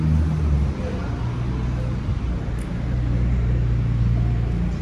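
A steady low engine rumble running, with a light hiss over it.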